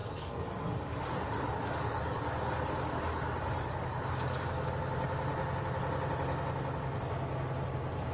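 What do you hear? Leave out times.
Nissan Diesel city bus's diesel engine heard from the cabin floor. It idles.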